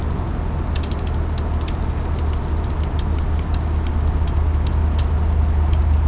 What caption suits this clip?
reel to reel tape machine start stop rewind ffwd close no wind noise
machine, reel, stop, start, ffwd, tape, rewind